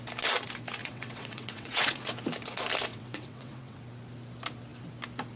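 Trading cards being handled and flipped through by hand: a few short rustling, crinkling bursts in the first half, then only faint scattered clicks.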